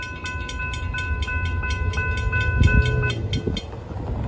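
Railroad grade-crossing warning bell ringing about three strikes a second, then stopping about three seconds in as the gates rise after the train has cleared. Low traffic rumble runs underneath.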